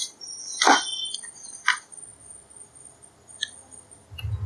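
Wooden rolling pin on a steel rolling board, with a sharp knock about a second in and a lighter knock a second later, then a small tap near the end.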